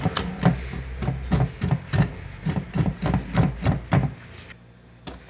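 Wire whisk beating carrot cake batter by hand in a glass bowl: a fast run of strokes clicking against the glass, stopping shortly before the end.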